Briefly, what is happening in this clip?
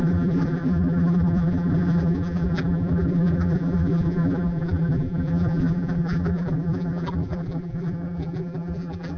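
Car driving on a snow- and slush-covered road, heard from inside the cabin: steady tyre and road noise with the engine running.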